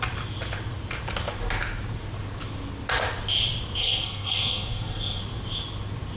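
Computer keyboard keys tapped a few times, then one sharper key click about three seconds in. A faint high-pitched whine pulses several times after it, over a low steady hum.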